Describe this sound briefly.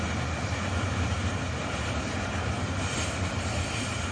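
Intermodal freight train of pocket wagons carrying lorry trailers rolling past, a steady rumble of wheels on rail.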